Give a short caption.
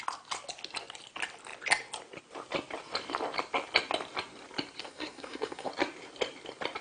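Close-miked wet chewing and biting of sausage skewers coated in spicy tteokbokki sauce: a steady run of mouth clicks and smacks.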